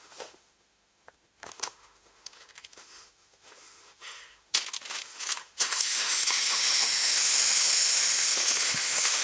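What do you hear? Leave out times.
Battery-powered TOMY toy trains running on plastic track: irregular clicking and rattling of the wheels and track.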